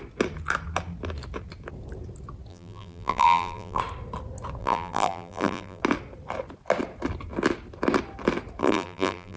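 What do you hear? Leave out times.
Close-up crunching and chewing of dry lumps of white chalk, bitten off and ground between the teeth as rapid crackly crunches in bursts with brief pauses.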